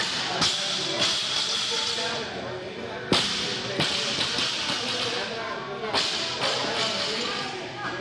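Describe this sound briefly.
Busy gym during a workout: indistinct voices and shouts, repeated bursts of hissing noise, and scattered knocks and clanks from barbells and the pull-up rig.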